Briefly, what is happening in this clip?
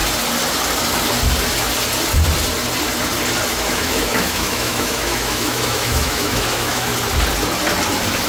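Water running into a bathtub and splashing onto a layer of sewage sludge, rinsing it toward the drain.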